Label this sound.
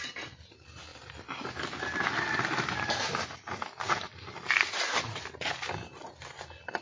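rooster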